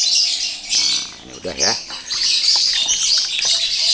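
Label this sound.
birds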